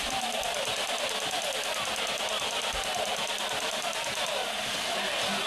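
A rapid, even rattle of about nine clicks a second that stops about four seconds in, over wavering, voice-like gliding sounds.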